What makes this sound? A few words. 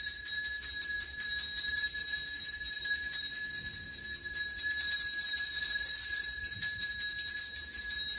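hand bell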